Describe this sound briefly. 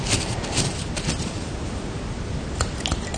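Barber scissors snipping close to a furry microphone windscreen, a crisp metallic snip on each close.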